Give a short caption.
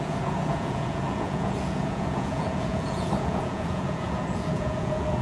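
Interior running noise of a Kawasaki C151 metro train cruising on elevated track: a steady rumble of wheels on rail under a faint electric whine from the traction motors.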